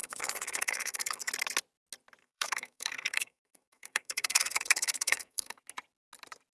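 Small hand ratchet with a #4 bit clicking in quick runs as it backs out the screws on the turbo diverter valve. There are three runs of rapid clicks with short pauses between them, then a few scattered single clicks near the end.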